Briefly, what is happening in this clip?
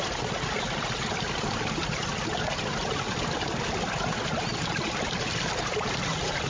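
Waterfall rushing steadily.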